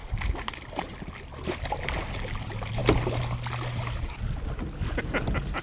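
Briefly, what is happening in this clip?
Irregular knocks, clicks and rattles of a freshly caught bluefish and fishing gear being handled on a kayak, with wind on the microphone.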